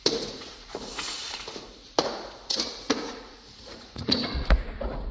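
Sliding glass patio door being handled and opened, a series of sharp knocks and clicks spread over several seconds. A low rumble comes in near the end.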